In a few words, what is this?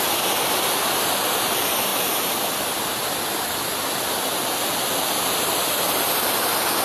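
waterfall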